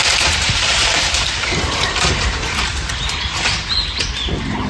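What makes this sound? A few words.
dry leaves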